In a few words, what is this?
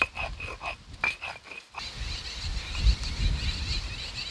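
grinding stone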